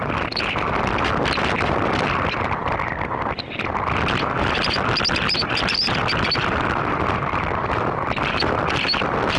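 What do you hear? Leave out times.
Wind buffeting the microphone of a bicycle-mounted camera on a downhill ride into a headwind.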